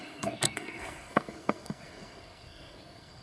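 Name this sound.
insects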